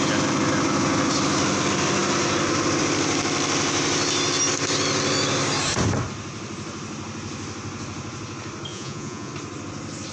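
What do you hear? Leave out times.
Tugboat's diesel engine running steadily and loudly on deck.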